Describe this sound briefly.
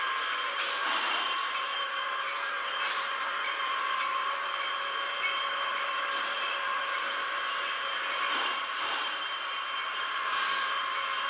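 Wine bottling line machinery running: the filler-capper and bottle conveyor make a steady mechanical whine with several held tones. Occasional sharp clicks and knocks cut through it.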